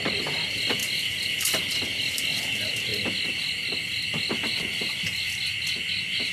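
Dense chorus of night insects: a steady shrill drone with a fast-pulsing chirp above it. A few light clicks and knocks come through it, the sharpest about one and a half seconds in.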